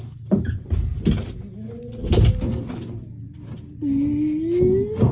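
Knocks and clatter of a small-animal glass tank and its lid being handled, several sharp knocks in the first half. Near the end comes a drawn-out call that rises in pitch over about a second.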